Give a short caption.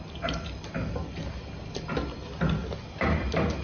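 Hand-eating sounds: fingers squishing and mixing rice into chicken curry on metal plates.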